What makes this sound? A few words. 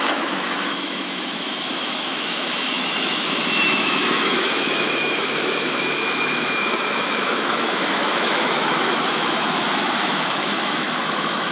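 vehicle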